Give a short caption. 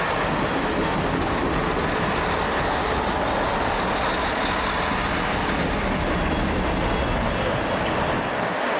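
A train moving, a steady loud rumble with faint whining tones over it.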